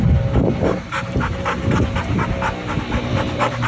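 Labrador retriever puppy panting, a faint, quick, even rhythm of breaths.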